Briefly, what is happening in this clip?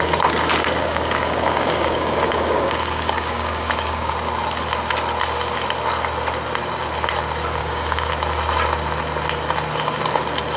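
Bacon and egg frying under a stainless steel lid in a small cast iron skillet: steady sizzling with scattered crackles and pops.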